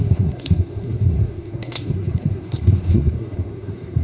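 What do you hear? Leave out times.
Scattered light clicks, taps and scrapes of a metal dial combination padlock being picked up and turned over in the hands, over a steady low hum.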